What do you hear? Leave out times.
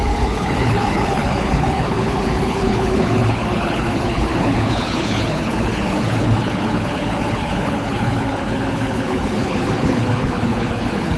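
JR East E233 series electric commuter train running into the station and braking. Its motor whine falls slowly in pitch as it slows, over a steady rumble of wheels on rail with repeated low thuds.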